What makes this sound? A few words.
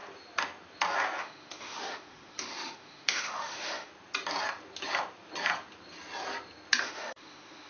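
stirring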